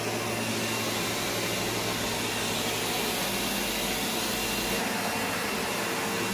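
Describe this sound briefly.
Upright vacuum cleaner running steadily as it is pushed over carpet, a constant motor drone with a faint high whine.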